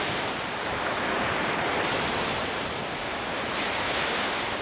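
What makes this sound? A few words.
wind and waves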